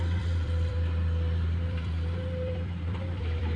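Komatsu PC210 hydraulic excavator working, its diesel engine running steadily under load with a low hum and a steady higher whine. A short knock near the end as the bucket tips rock into the dump truck's steel bed.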